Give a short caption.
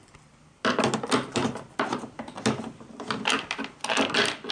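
Plastic rear cover of an LCD TV being worked free from its case by hand: irregular clusters of sharp clicks, knocks and plastic rattles with short pauses between them.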